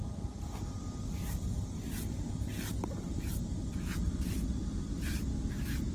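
Quick brushing swishes, about one every half second, of a hand sweeping dry grass clippings off a flat granite grave marker, with one sharp click near the middle, over a steady low rumble.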